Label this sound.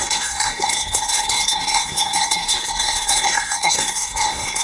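sheep bell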